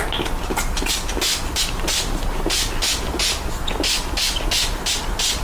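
Hand-pump mist spray bottle of leather sealant being pumped over and over onto a handbag. It gives faint, short hisses, about three a second.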